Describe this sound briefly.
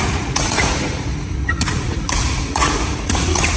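Woven sepak takraw balls being kicked against rebound nets and bouncing off the court floor.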